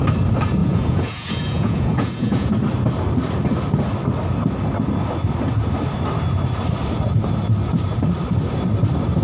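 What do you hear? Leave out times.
Steady rumble of a moving passenger train's wheels on the rails, heard from an open coach window.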